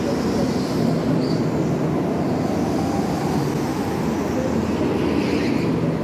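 Go-karts running on an indoor track, heard as a loud, steady drone in a large hall.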